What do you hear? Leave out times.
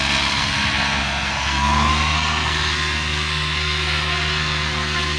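Radio-controlled model helicopter running steadily with a whine of evenly spaced tones from its motor and rotor, its pitch shifting a couple of times.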